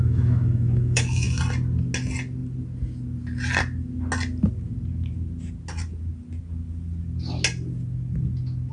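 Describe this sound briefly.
Scattered light clicks and short scraping, clattering rustles over a low steady hum that fades and returns.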